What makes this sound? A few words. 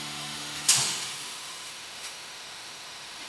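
vacuum sealer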